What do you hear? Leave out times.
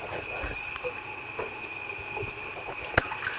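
Bathtub water sloshing and splashing as leather work boots move through it, over a steady rushing sound, with scattered sharp ticks.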